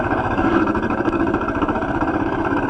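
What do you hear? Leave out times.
Motorcycle engine running steadily while the bike rides along, heard from on the bike.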